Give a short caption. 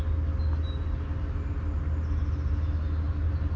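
Valtra N91's 4.4-litre four-cylinder diesel engine idling steadily, a low even rumble with a constant hum.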